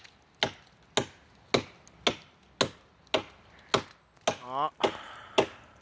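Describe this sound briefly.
Hatchet chopping into a standing tree trunk.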